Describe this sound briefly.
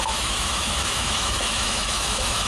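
Sweet potato slices, abalone and garlic sizzling steadily in oil in a frying pan on low heat.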